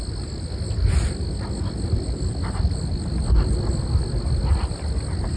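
A horse's hooves thudding dully on sand arena footing at a trot, growing louder as the horse comes closer. A faint steady high tone runs underneath.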